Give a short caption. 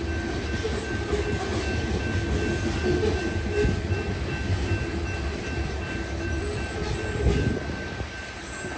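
Freight train of tank cars rolling past at a steady speed: continuous rumble of wheels on rail, with scattered clicks as the wheels cross rail joints and a thin steady high-pitched whine.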